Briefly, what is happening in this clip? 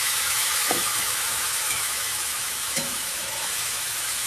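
Water just poured into a hot skillet of frying onions and browned pan drippings, sizzling with a steady hiss that slowly eases as the pan is deglazed for an onion gravy.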